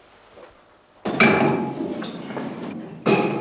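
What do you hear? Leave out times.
A run of loud knocks and clanks.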